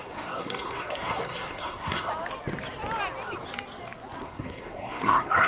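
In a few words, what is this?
voices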